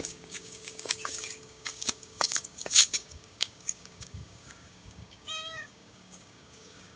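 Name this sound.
cat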